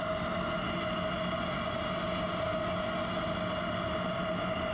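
Eberspächer Espar D5 diesel-fired engine heater running: a loud, steady whistle with a constant hum beneath it, unchanging throughout.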